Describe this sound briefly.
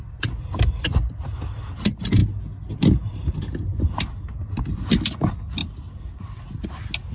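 Thin metal pry tool clicking and scraping against the brake pedal bracket and the plastic brake light switch of a 2008 Chevrolet Tahoe as the stubborn switch is worked loose: many irregular sharp clicks and knocks.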